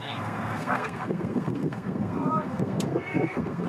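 Indistinct shouts and calls from soccer players and sideline spectators across the field, a few short calls rising and falling in pitch, over a steady hiss of wind on the microphone. A single sharp knock comes about three seconds in.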